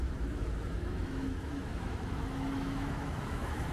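Street traffic: cars driving past on a wide city avenue, a steady low rumble of engines and tyres. A steady engine hum comes through briefly twice in the middle.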